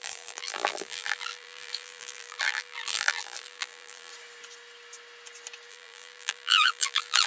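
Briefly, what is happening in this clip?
Clothes iron rubbed and pressed along iron-on wood veneer edge banding to melt its glue: irregular squeaks, scrapes and clicks, in two busy stretches, over a faint steady hum.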